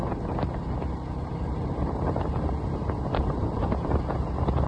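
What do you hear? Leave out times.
Wind rushing over the microphone of a moving motorcycle, with the engine's steady hum underneath.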